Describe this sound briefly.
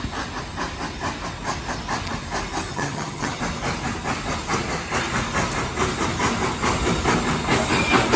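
Southern Railway 154, a 4-4-0 steam locomotive, working toward the listener.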